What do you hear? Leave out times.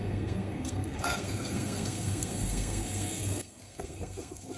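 Oil frying in a non-stick pan.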